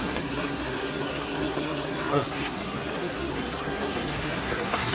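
Motorcycle engines idling steadily, the nearest a KTM RC 390's single-cylinder engine, with one brief knock a little over two seconds in.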